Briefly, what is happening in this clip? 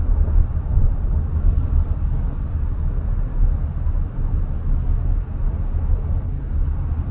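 Steady low rumble of a car driving on a city road, the engine and tyre noise heard from inside the car.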